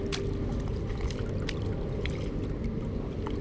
few steps away, river water and concrete wall, cement factory, wind
Sonopoetic paths Berlin
Berlin, Germany, September 2015